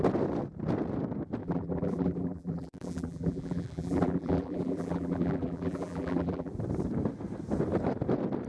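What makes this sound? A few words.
wind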